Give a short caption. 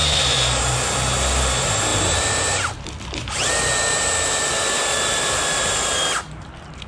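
A cordless electric power tool runs steadily with a high whine.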